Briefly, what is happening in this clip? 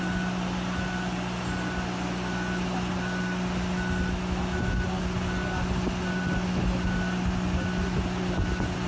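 Marine travel lift running: its engine drones steadily while its warning alarm beeps over and over as it works.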